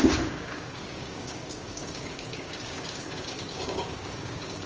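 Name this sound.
pouring sweetcorn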